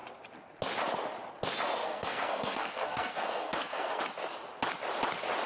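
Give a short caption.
Springfield XDm 5.25 9mm pistol firing during a USPSA stage.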